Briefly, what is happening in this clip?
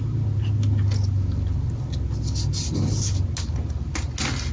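Scattered small clicks and scraping from hands handling a trading card and its plastic holder, working a white speck of debris out from inside, over a low steady hum.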